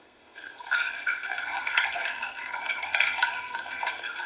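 Metal spoon stirring a thin liquid batter of yeast, sugar, water and eggs in a glass bowl, with light scraping against the bowl. A faint steady ringing tone runs underneath from about half a second in.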